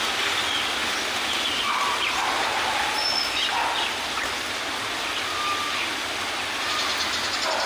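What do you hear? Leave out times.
Scattered short bird calls and chirps from a pair of small birds fighting, over a steady background hiss.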